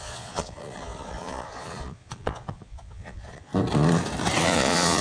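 A folding knife blade slicing along the plastic packing tape of a cardboard box: a scraping rasp, with a few light clicks around the middle and the loudest, longest cut in the last second and a half.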